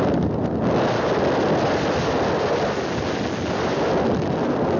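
Loud, steady wind rushing over the microphone of a phone carried on a motorcycle at highway speed, mixed with road noise.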